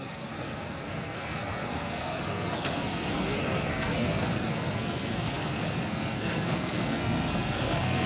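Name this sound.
bus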